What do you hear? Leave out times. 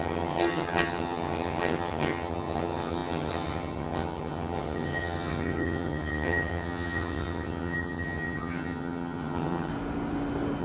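New York City subway train pulling into an underground station.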